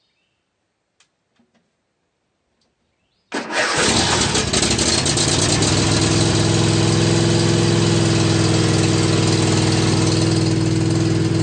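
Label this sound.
lawn tractor engine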